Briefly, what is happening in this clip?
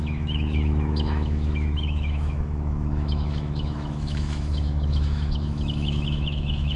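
Birds calling now and then over a steady low hum of several even tones.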